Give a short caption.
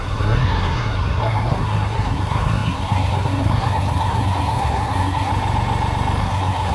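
BMW K75 inline three-cylinder motorcycle engine idling steadily.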